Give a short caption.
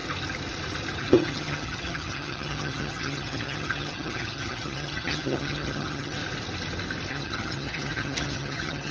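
Fish frying in hot oil.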